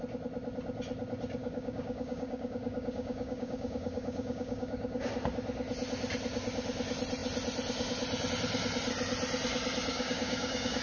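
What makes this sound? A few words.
gas torch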